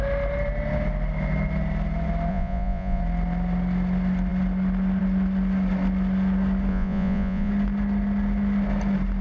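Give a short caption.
Caterham Seven's engine running under load while lapping a circuit, heard from inside the open cockpit over heavy wind rumble.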